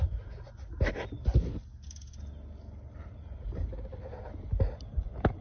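Wind buffeting and handling noise on a phone microphone, an uneven low rumble with sudden thumps. Near the end, a distant diesel locomotive horn starts sounding a steady chord.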